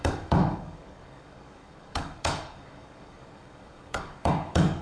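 Mallet striking a wooden-handled bench chisel, chopping the end of a routed stopped dado square in plywood. Sharp knocks in three quick runs of blows about a quarter-second apart: three at the start, two about two seconds in, and four near the end.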